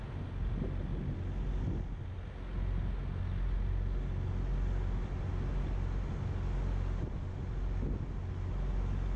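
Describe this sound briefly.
Wind buffeting the microphone over a steady rumble of road traffic and truck engines.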